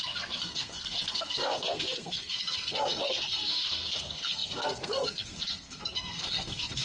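Mixed flock of helmeted guinea fowl and chickens calling as they come out of the coop: a run of short clucking calls, with a busy chatter of quick high chirps.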